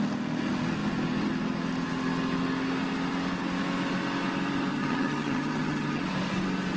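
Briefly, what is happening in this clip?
BMW E46 325ti Compact's 2.5-litre straight-six heard from inside the cabin, driven hard, its note rising and dropping as the gears change, over a steady hiss of tyres on the wet track.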